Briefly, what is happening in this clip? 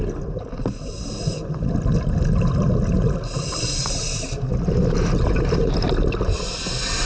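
A scuba diver breathing underwater through a regulator.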